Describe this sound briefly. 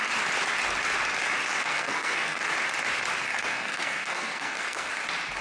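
Concert audience applauding, starting suddenly after silence, holding steady.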